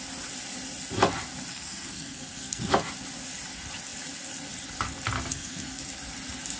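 A kitchen knife cutting beetroot on a plastic cutting board, a few sharp separate taps about a second and a half apart, over a steady sizzle of food frying in a pan.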